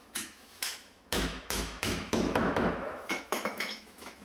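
A run of sharp, irregular knocks on the timber door jamb, about a dozen, quickest in the middle, as a protruding packing wedge is knocked off the top corner of the jamb.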